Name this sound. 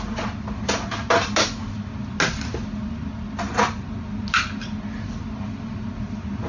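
desk objects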